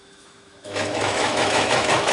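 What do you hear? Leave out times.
Singer domestic sewing machine stitching a zigzag seam in jersey fabric.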